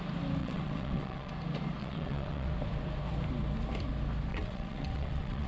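Steady low rumble of road traffic, with a few faint clicks.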